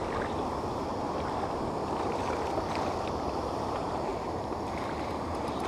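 Steady low rushing noise at the waterside, with a few faint ticks and no clear event standing out.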